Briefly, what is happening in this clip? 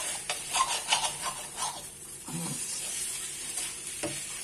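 Fried rice sizzling in a wok over a gas burner.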